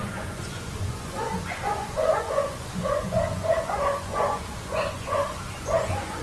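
An animal calling in the background: a quick series of about ten short, pitched calls.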